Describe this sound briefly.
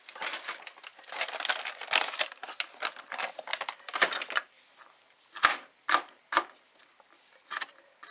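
Kitchen knife chopping walnuts on a plastic cutting board.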